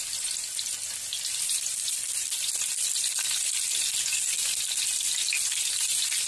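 Whole bitter gourds (karela) deep-frying in hot mustard oil in a kadhai: a steady sizzling hiss with scattered small crackles.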